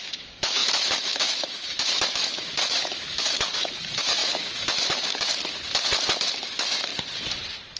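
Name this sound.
gunfire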